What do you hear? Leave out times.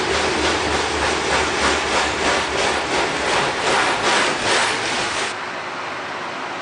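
Siemens S70 streetcar running on its rails, heard from inside the car.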